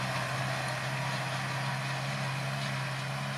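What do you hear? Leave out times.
Kubota M7040SU tractor's four-cylinder diesel engine running steadily under load as it pulls a tillage implement through dry soil, growing slightly fainter as the tractor moves away.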